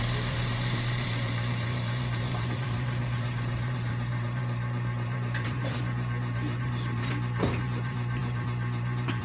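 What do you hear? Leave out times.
Electric straight-knife cloth cutting machine running with a steady motor hum.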